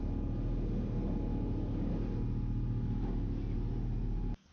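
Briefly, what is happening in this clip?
Fishing boat's engine running steadily under way, a loud low drone with water rushing past the hull.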